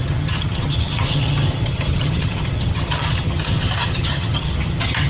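Scattered, irregular light ticks and taps of hands placing and pressing small double-sided foam adhesive squares onto cardstock, over a low steady hum.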